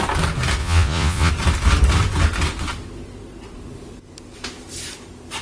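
Salted cucumbers rolled back and forth under the palms on a cutting board: a rapid gritty rasping of salt against the board for about three seconds, which works the salt into the skins. After that it turns quieter, with a few light knocks as the cucumbers are handled.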